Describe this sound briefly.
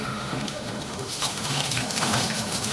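Kitchen tap running steadily into a stainless steel sink.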